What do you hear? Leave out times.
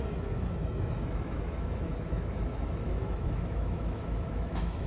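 Scania K280UB city bus's rear-mounted five-cylinder diesel running as the bus drives, heard from inside the passenger cabin: a steady low rumble with faint whining tones that rise and fall as the speed changes.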